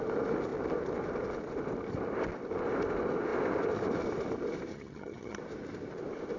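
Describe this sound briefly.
Muffled, steady rumble of a mountain bike's tyres rolling fast over a leaf-covered dirt trail, mixed with wind rush, with a few faint knocks.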